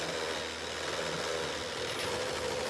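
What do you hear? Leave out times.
Concrete block-making machine running.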